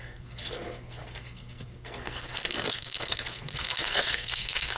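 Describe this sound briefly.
A Stadium Club trading card pack wrapper being torn open and crinkled by hand. After a light tap early on.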